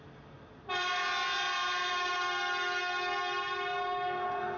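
Horn of an E4 series Max double-decker Shinkansen sounding one long, loud, steady note that starts abruptly about a second in: the warning horn given as the train departs the platform.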